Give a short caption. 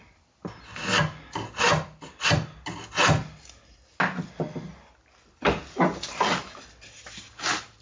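Hand file strokes, coming in short bursts with pauses.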